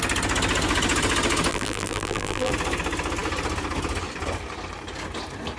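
Powertrac Euro 50 tractor's three-cylinder diesel engine running with a rapid, even chugging. It grows quieter from about four seconds in as the tractor pulls away with its loaded trolley.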